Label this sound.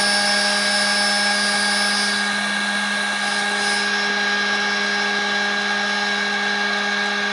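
CNC router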